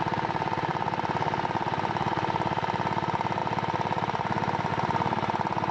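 Small engine of a water pump running steadily, with a fast, even knocking beat.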